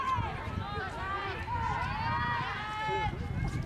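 Several high-pitched voices shouting and calling out at once, overlapping and unintelligible, over a low rumble.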